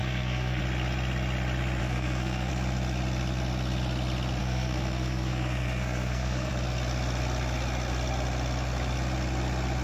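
Tractor diesel engine running at a steady speed, a constant low hum that does not rise or fall.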